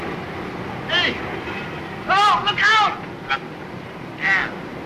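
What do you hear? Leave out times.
Several short, high-pitched vocal cries that rise and fall in pitch, over a steady rumbling background noise.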